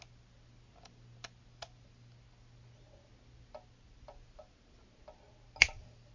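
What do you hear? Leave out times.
Small irregular clicks and ticks of tweezers and fingers working the focus lever and lens ring on an opened Lomography LC-A+ camera.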